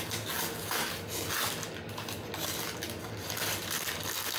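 Plastic snack packaging crinkling in short, irregular bursts, busier near the end.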